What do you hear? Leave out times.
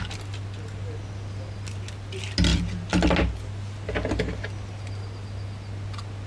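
Handling noise from a plastic spool of 50 lb monofilament line being picked up and line drawn off it on a wooden workbench.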